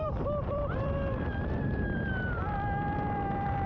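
Long, excited whoops and yells of delight from a tandem skydiver under the open parachute, one sliding down in pitch, over wind rushing steadily across the microphone.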